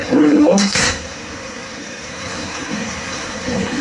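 A single sharp metallic clink of a utensil striking a nonstick frying pan of chicken in gravy, about a second in, followed by a low steady hiss.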